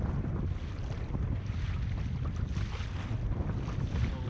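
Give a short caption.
Wind buffeting the microphone over choppy sea, with waves slapping and sloshing against a moving kayak's hull.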